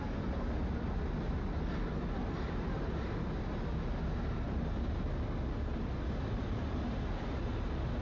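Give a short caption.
Loud, steady drone of a ship's running main engine and machinery, heard in the steering gear room, with a deep low rumble and no breaks.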